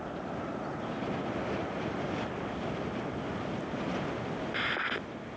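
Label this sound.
jet engine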